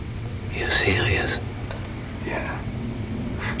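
A man's short, breathy, whispered vocal sound about a second in, and a fainter one about two and a half seconds in, over a low steady hum.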